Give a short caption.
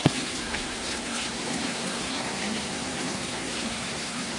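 Steady rain falling and pattering on surfaces.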